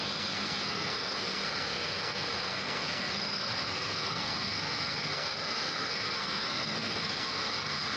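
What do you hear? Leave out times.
Steady, loud mechanical noise of a chiller plant room running: an absorption chiller's burner and the electric motors of the chilled-water pumps, with a faint steady high whine over it.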